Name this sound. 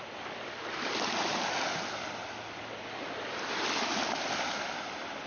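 waves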